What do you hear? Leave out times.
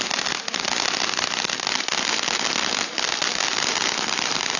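Ground fountain fireworks spraying sparks, giving a dense, continuous stream of rapid small pops.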